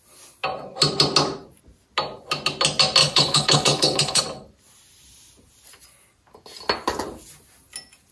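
Metal tractor front-hub parts rattling and clicking against the greasy spindle as they are slid and turned on it by hand. The clicks come in rapid runs, two stretches of a second or two each, with a shorter one near the end.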